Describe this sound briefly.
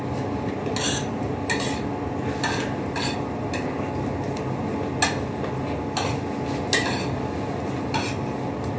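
Fork and knife clinking and scraping against a ceramic plate, short sharp clicks at irregular intervals, over a steady low background hum.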